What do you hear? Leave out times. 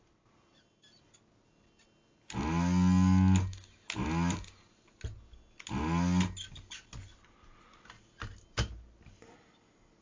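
A Pro'sKit SS-331H desoldering gun's vacuum pump switching on in four short bursts of low, steady humming as it sucks molten solder from screw-terminal pins. A few sharp clicks follow.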